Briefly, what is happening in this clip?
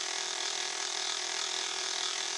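Benchtop milling machine running steadily while a homemade dovetail cutter holder with a carbide insert takes a partial-depth cut along a cast iron cross slide. The sound is an even, continuous mix of several constant tones from the machine.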